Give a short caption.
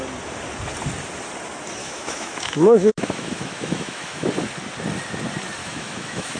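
Steady wind buffeting the microphone over choppy, wind-whipped lake water.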